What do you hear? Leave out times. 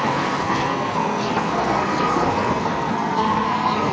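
Fire engine backing up, its backup alarm beeping steadily over the running engine.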